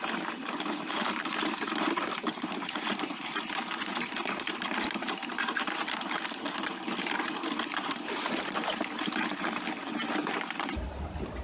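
Irregular light clicking and rattling of hands fishing wiring and knocking against plastic inside a car dashboard's radio opening.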